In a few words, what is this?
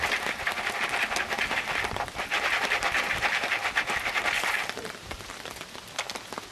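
popcorn pan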